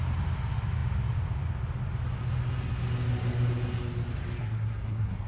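DB Class 218 diesel-hydraulic locomotive running with a steady low drone as it draws its passenger train away, slowly fading. A rushing hiss swells briefly in the middle.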